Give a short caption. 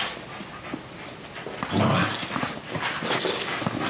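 Cockapoo dog and puppy playing.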